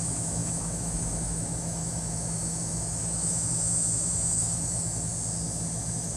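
Steady outdoor background drone: a low machine hum under a high buzzing band that grows louder around the middle.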